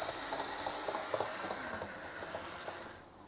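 HO-scale model railcar running on the track: a steady high electric-motor hiss with irregular clicks and ticks from the wheels on the rails, cutting off suddenly about three seconds in as the railcar stops. The owner blames its poor running on the humidity.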